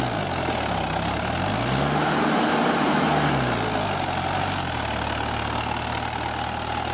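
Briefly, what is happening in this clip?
Mahindra tractor's diesel engine working on cage wheels while puddling a flooded paddy.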